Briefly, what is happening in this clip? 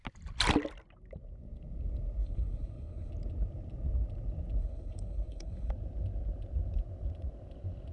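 Underwater sound picked up through a GoPro's waterproof housing as it is lowered into the sea.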